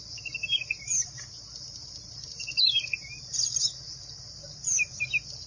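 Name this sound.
songbird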